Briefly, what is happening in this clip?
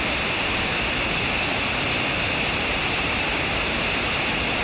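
Whitewater rapids of a creek running high.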